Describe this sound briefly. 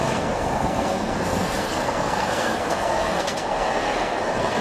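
DRS freight locomotive and intermodal container train passing.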